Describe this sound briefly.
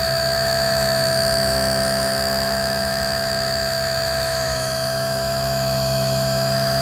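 Blade Nano S2 micro electric RC helicopter flying, its motors and rotors giving a steady high-pitched whine over a buzz.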